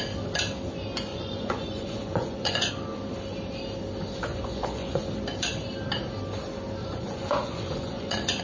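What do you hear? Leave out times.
Metal spoon tapping and scraping against a bowl while scooping and spreading a thick cream and condensed-milk mixture. The taps come irregularly throughout, several in quick clusters.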